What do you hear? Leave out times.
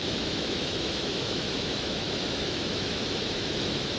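Steady, even rush of water spilling over a low concrete dam.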